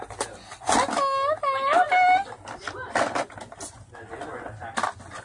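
A high-pitched voice making three short, wordless sliding 'ooh' sounds, one after another, about half a second in. Around them are scattered clicks and rustles of a Hot Wheels plastic blister pack being handled and opened.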